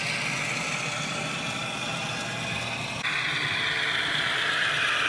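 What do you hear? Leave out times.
Sound-decoder audio from an N scale model of an E5A diesel streamliner as it runs: a steady diesel engine sound.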